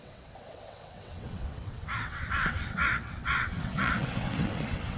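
A crow cawing five times in an even series, about two caws a second, starting about two seconds in.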